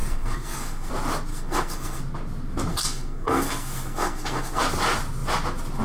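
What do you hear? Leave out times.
Cardboard boxes being handled: cardboard rustling and scraping as a sealed hockey-card hobby box is lifted out of a cardboard shipping case, with three sharp knocks spread through.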